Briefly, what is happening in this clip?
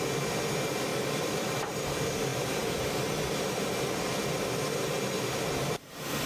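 AH-64D Apache Longbow turbine engines running: a steady jet-like noise with a few thin whining tones.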